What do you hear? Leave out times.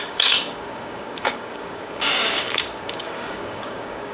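Sticky slime squelching as a soft Slimy Bag Man squeeze toy is squeezed in the hands and slime oozes out of its head.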